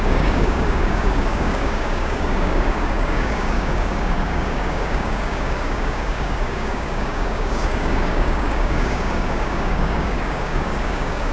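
Steady low rumbling noise, even throughout.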